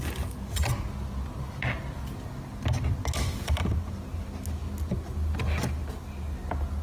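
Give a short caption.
Plastic parts of a Beurer humidifier being handled and fitted together during reassembly: scattered clicks and knocks with rubbing.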